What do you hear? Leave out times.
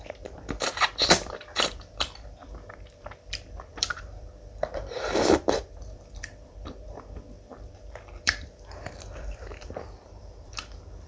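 Close-miked mouth sounds of eating rice and curry by hand: steady chewing with many small wet clicks and smacks.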